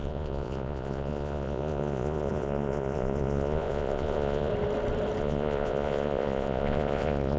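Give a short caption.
Single belt-drive motor of a Mototec 600W electric skateboard whining under way.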